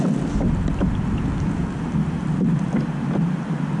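Small waves lapping against the kayak's hull: irregular soft slaps and splashes, about a dozen, over a steady background wash.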